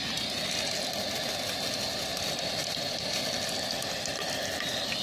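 Whole spices (cumin, cinnamon, cardamom and black peppercorns) sizzling steadily in hot mustard oil in a pressure cooker, with scattered sharp pops and crackles that come more often in the second half.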